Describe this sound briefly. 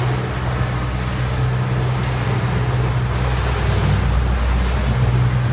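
Motorboat under way at speed: its engine hums steadily under the rush of water along the hull and wind buffeting the microphone.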